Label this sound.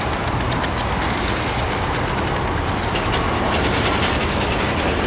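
locomotive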